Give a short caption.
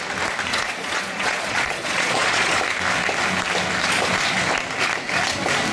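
Audience applauding, many hands clapping steadily.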